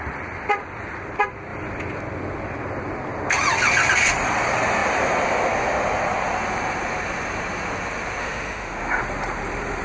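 Jeep Wrangler remote start: the horn gives two short chirps about half a second in as the fob is double-pressed. About three and a half seconds in, the 3.6-liter Pentastar V6 cranks and catches, then runs at a steady idle that slowly eases in level.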